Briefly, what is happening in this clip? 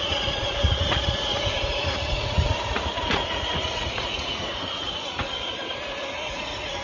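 Electric motor and gearbox of a Traction Hobby Jeep Rubicon RC rock crawler whining steadily as it crawls over loose rocks.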